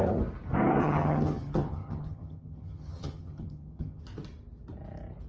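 A husky-malamute mix giving a drawn-out vocal complaint about a second in, which fades away, then scattered knocks and clicks of dogs moving on a wooden floor.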